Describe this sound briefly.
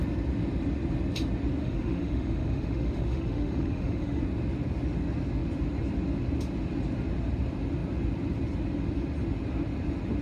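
Steady cabin noise inside an Airbus A320 airliner: a deep, even rumble of engines and airflow.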